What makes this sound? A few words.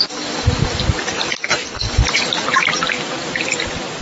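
bird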